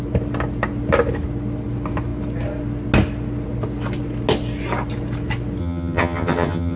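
Clicks and knocks of hard plastic as the parts of a Ninja food chopper are handled and fitted together, with two sharper knocks about three and four and a half seconds in, over a steady low hum.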